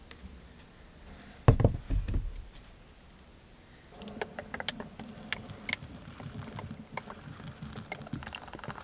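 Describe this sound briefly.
Wet sponges full of thick shampoo suds being squeezed and handled, a dense run of squelching and crackling foam with liquid running off.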